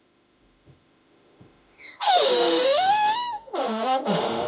Soundscapes > Indoors
Creaking wooden door v06
Creaking wooden room door closes
Wooden, Door, Room